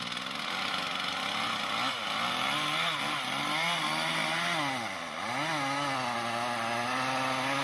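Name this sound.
chainsaw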